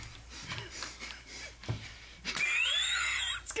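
A woman's high, wavering squeal of held-in laughter, lasting about a second near the end, after a couple of soft knocks on the table.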